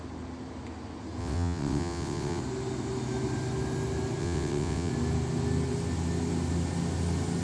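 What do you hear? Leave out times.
Class 170 Turbostar diesel multiple unit's underfloor diesel engines idling.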